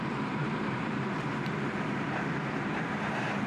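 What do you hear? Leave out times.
Fire engine running, a steady loud drone with a constant low hum.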